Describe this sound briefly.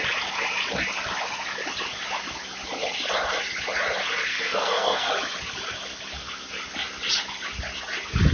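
Pressure-washer jet spraying woven olive-press mats (capachos), a steady hiss of water with a faint hum beneath and a few low thumps.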